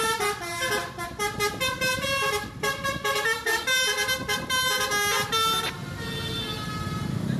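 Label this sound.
bus horn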